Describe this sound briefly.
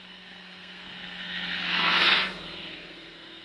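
A motor vehicle passing by.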